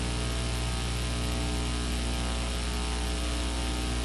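Steady electrical mains hum, a low buzz that runs unchanged with nothing else heard over it.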